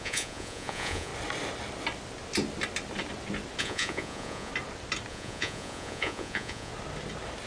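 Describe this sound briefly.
Ratchet wrench clicking in short irregular runs, with small metal clinks and knocks, as bolts are tightened on a steel winch mounting bracket.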